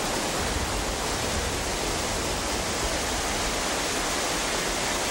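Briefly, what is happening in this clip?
Ocean surf breaking on a beach.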